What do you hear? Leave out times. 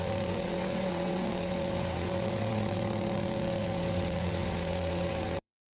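Loudspeaker under a cornflour-and-water slurry driven with a loud, steady low buzz with many overtones, the fluid on its cone jumping and spattering.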